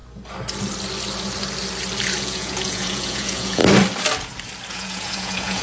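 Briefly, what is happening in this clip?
Kitchen tap running, water pouring onto a bread roll in a stainless steel sink.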